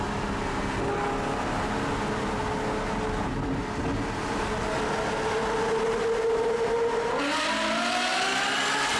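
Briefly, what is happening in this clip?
Ferrari F12berlinetta's V12 with a Novitec aftermarket exhaust, heard from inside the cabin.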